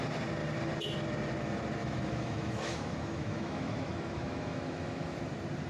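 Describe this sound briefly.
Tour bus diesel engine pulling hard up a steep hill.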